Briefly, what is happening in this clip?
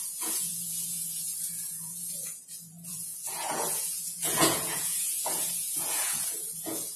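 Spatula stirring and scraping broken wheat as it fries in a nonstick wok.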